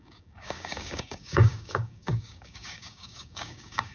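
Paper envelopes flipped through one by one by hand: scattered soft rustles and short slaps of paper against paper, the loudest about one and a half seconds in.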